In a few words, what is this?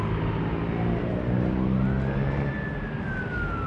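siren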